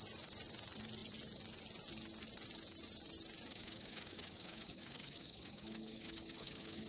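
Crickets stridulating: a loud, continuous high-pitched trill with no pauses.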